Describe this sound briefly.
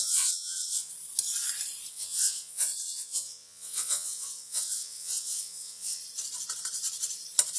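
Chicken pieces sizzling in oil and tomato in a metal karahi (wok) while a flat metal spatula stirs and scrapes against the pan, with frequent sharp scraping clacks over the steady sizzle. This is the bhuna stage, the frying-down of the karahi.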